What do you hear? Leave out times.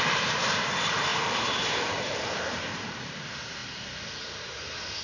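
Boeing 737-800's twin CFM56-7B turbofans at takeoff thrust.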